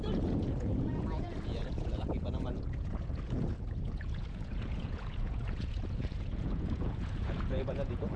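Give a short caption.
Wind buffeting the camera microphone as a steady low noise, over water sloshing and splashing around legs wading through shallow sea water.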